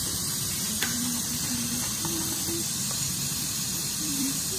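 Steady hissing sizzle from a wok of chicken pieces cooking in soy sauce with dried chillies over a gas burner turned up high. A small click about a second in.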